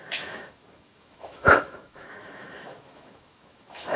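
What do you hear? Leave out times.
A woman breathing hard through a dumbbell exercise.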